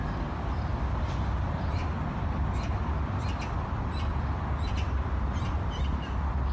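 Small birds chirping in short, scattered calls, about a dozen high thin chirps, over a steady low rumble. No loud peacock call is heard.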